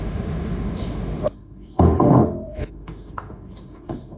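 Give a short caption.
Morning outdoor ambience.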